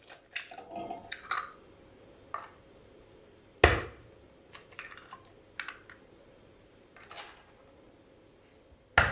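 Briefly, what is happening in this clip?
Raw eggs being cracked one after another.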